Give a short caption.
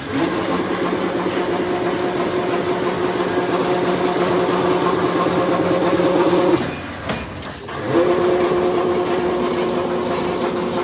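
Fully automatic chain link fence weaving machine running.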